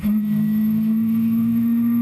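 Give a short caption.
Onboard sound of a Kawasaki sport motorcycle's engine under way, with wind rush over the microphone. The engine note holds fairly steady.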